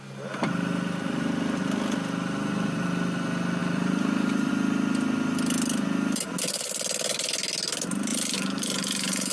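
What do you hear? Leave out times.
A turning gouge is rubbed in quick strokes on a sharpening stone, with a rhythmic scraping. After a quieter pause, a small wood lathe's motor starts with a sudden steady hum.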